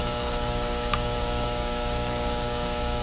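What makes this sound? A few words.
mains hum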